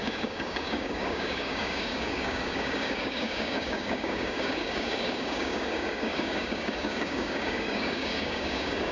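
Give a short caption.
Empty freight cars of a trash-container train rolling past at speed, with a steady noise of steel wheels running on the rails.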